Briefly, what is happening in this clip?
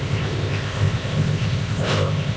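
Dump truck's diesel engine running steadily while its bed is tipped up to unload soil.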